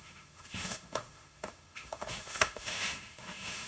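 Cardboard toy box being handled: scattered light taps, knocks and rustles, the sharpest about two and a half seconds in.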